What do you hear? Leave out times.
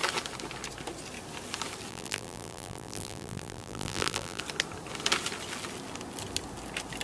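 Hands pressing and crumbling potting soil into the gaps around plants in a ceramic pot: soft, scattered rustles and small clicks, quiet overall.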